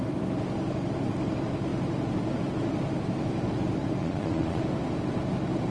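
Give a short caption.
Semi-truck's diesel engine droning steadily under road noise, heard from inside the cab at highway speed.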